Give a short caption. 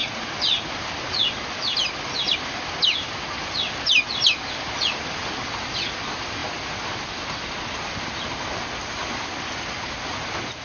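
Steady rain falling on dense tropical foliage.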